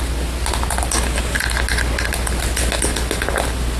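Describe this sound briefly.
Long acrylic fingernails tapping and scratching across the tiny shells glued over a seashell-covered jewelry box: a dense, irregular run of light clicks and scrapes.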